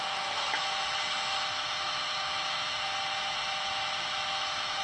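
Bachmann Class 37 model's DCC sound decoder playing a Class 37 diesel engine idling through an upgraded double iPhone speaker: a steady hum of several fixed tones. A single click comes under a second in.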